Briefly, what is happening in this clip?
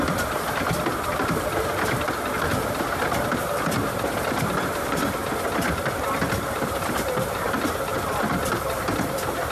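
15-inch gauge steam trains running side by side: a steady hiss of steam and running noise, with frequent irregular clicks of wheels over the rail joints.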